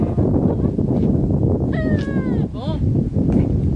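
Low, uneven outdoor rumble, like wind on the microphone, throughout. About two seconds in there is a short high call that slides down in pitch, followed by a few quick upward sweeps.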